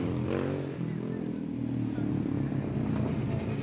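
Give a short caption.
Dirt bike and quad bike engines revving as the machines ride past, several engines overlapping, their pitch climbing and falling again and again as the riders open and close the throttle during wheelies.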